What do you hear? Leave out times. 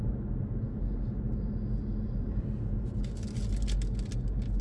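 Car cabin noise while driving: the engine and tyres make a steady low rumble on the road.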